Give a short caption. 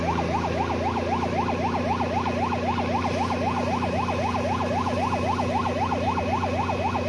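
Emergency-vehicle siren sounding a rapid continuous warble, over a vehicle engine running steadily.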